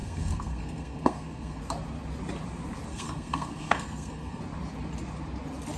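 A steady low hum with a few short, sharp light clicks and taps, the sharpest about a second in and about three and a half seconds in.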